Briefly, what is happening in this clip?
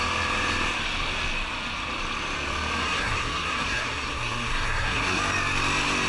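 ATV engine running as it rides a trail.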